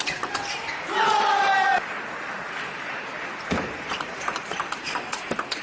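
A celluloid-plastic table tennis ball clicks sharply off bats and table during a rally, cut across about a second in by a loud shout lasting about a second. Scattered ball ticks follow later.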